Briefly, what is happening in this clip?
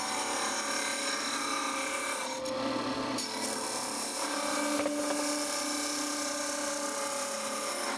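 Bench disc sander running.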